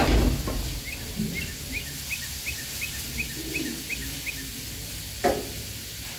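A bird calling a quick, even series of about ten short rising chirps, roughly three a second. A sharp knock, the loudest sound, comes just at the start, and a smaller knock about five and a half seconds in.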